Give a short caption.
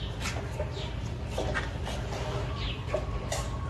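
Small birds chirping in short, scattered calls.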